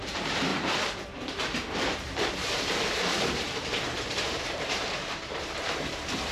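Gritty scraping of sand-and-cement dry-pack mortar being worked by hand around a shower drain, in uneven strokes.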